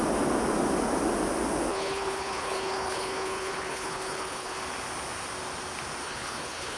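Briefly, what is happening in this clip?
Boeing 747 freighter's jet engines roaring on its landing run on the runway.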